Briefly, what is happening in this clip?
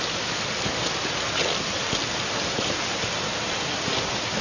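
Steady hiss of a small stream running and cascading over rocks, with a few soft footsteps on a stone path strewn with dry leaves.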